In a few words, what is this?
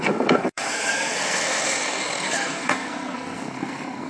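table saw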